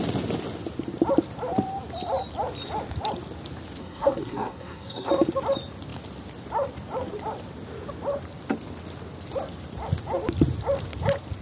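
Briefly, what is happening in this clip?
Hens clucking softly over and over while they peck at scattered vegetable scraps, with short pecking taps.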